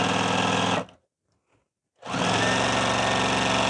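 Juki TL-2010Q sewing machine with a walking foot stitching through quilt layers at a steady speed. It stops about a second in and starts stitching again after about a second's pause.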